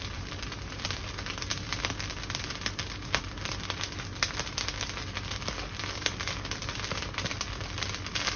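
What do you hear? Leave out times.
Fried rice crackling and sizzling in a wok.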